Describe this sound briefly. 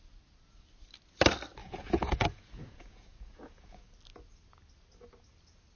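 Handling noise as a popper lure is unhooked from a bream.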